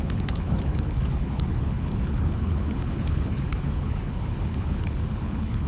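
A steady low rumble with scattered sharp crackles and ticks over it, a layered ambient soundscape.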